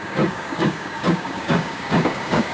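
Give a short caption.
LMS Ivatt 2MT tank locomotive 41312, a two-cylinder 2-6-2T, pulling away from a stand.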